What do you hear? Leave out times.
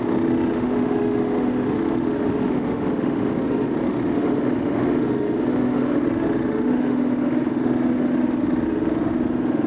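Marine diesel engine running steadily with a droning hum.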